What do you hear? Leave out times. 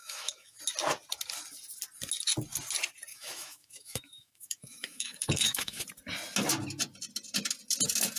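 Metal tools clinking.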